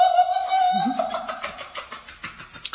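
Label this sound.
human scream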